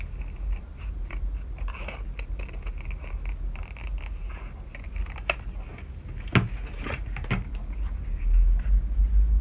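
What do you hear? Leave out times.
Small scissors cutting around a translucent watercolor sticker sheet: a run of short, quiet snips, with a few sharper clicks and taps.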